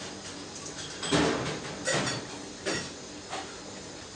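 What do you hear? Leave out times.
Plastic cling film crackling in a series of short bursts as it is stretched and smoothed down over a stainless steel tray.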